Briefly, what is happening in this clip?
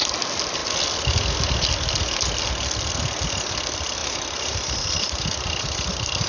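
Wind buffeting the microphone over a steady hiss of riding a bicycle along a paved path, with a few light clicks and rattles.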